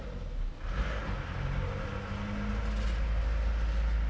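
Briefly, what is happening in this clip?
Motor traffic passing, a low rumble with an engine hum that rises and falls in pitch.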